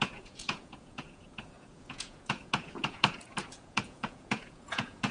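Chalk clicking against a blackboard while writing: a quick, irregular run of short, sharp taps, several a second.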